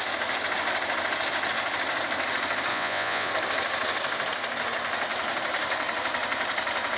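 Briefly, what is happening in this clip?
Captain mini tractor's engine running under load while its front-mounted reaper's cutter bar clatters steadily through standing dry grain.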